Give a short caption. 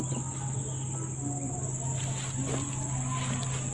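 Insects, crickets or cicadas, shrilling in one steady high-pitched drone, over a low steady hum and a few faint ticks.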